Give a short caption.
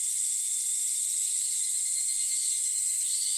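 Summer morning chorus of cicadas and other insects.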